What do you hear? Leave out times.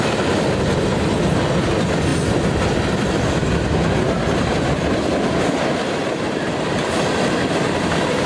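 CSX freight train passing close by.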